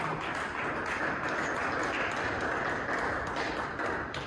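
Table tennis ball clicking against bats and table in play, sharp ticks at uneven spacing over a steady hiss of hall noise.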